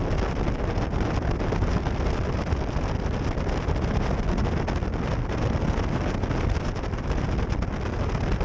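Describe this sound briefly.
A boat under way, with wind buffeting the microphone: a steady, unbroken noise with a heavy low rumble.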